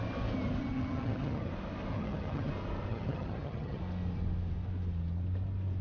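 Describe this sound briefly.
Land Rover Discovery engine labouring in low gear up a steep loose-rock slope, its revs rising and falling as it climbs.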